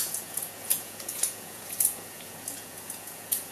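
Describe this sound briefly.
Light clicks and crinkles of thin metal sheet being pulled and unrolled with pliers from a torn-open cylindrical battery.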